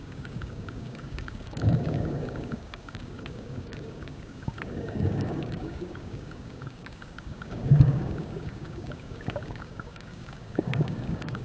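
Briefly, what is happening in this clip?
Waves breaking over a shallow reef, heard underwater.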